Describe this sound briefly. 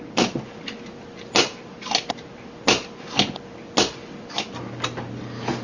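Sharp snapping clicks of a hand tool while an RF modulator is taken off a circuit board.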